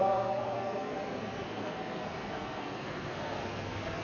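A man's voice through a microphone and PA holds a long, steady note that fades out about a second in. After that there is only a steady rushing noise from the electric stand fans and the room.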